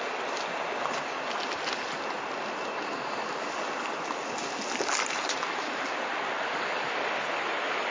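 Steady rush of flowing river water, with a few faint knocks about five seconds in.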